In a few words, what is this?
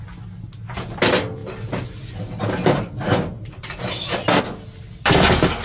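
cooking pot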